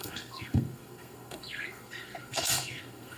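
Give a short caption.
Irregular sharp metallic clicks and clacks, a few much louder than the rest, from the custom slow-locking bolt of a Savage Rascal .22 rimfire bolt-action rifle being opened, closed and cocked by hand.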